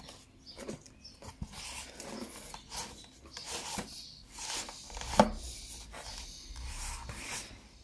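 Handling noise of a cardboard model rifle: hands rubbing, scraping and gripping the cardboard, with scattered small clicks and one sharp knock a little past the middle.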